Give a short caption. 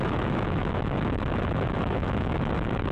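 Kitfox light aircraft's engine and propeller running steadily at takeoff power during the climb-out, mixed with heavy wind rush on an outside-mounted microphone. A loud, unbroken noise.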